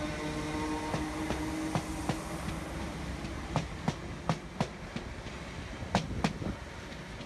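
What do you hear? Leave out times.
Northern Class 319 electric multiple unit pulling away from the platform.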